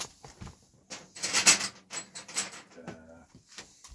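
Rustling and light clatter of camping gear being handled and rummaged through on the floor, loudest for about a second and a half in the middle.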